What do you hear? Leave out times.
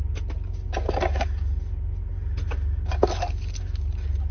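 A metal Pokémon card tin being opened and handled: a few knocks and clicks from the tin and its lid.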